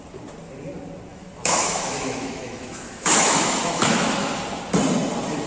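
Badminton racket strings hitting a shuttlecock in a rally: three sharp hits about a second and a half apart, starting about one and a half seconds in, each trailing off in the reverberant hall, with a fainter hit near the end.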